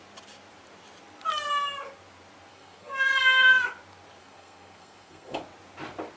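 Blue point Siamese cat crying to have a closed door opened: two long, loud yowls about a second apart, each falling slightly in pitch at the end.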